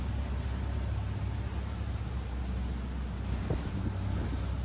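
Motor yacht running at speed over open water: a steady low rumble with rushing water from the hull and wake, and wind buffeting the microphone.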